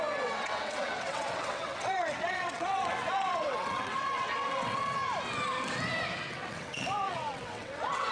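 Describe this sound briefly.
Youth basketball game in a gym: the ball bouncing, sneakers squeaking on the hardwood and voices from the players and crowd.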